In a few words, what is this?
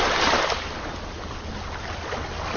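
ocean waves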